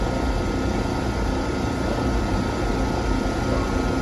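Steady hum and fan noise of an E653-series electric train standing at the platform with its doors shut, its air-conditioning and auxiliary equipment running.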